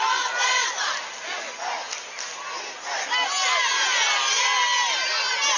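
Crowd of football spectators and sideline voices shouting and yelling together during a play, growing denser and more high-pitched about three seconds in.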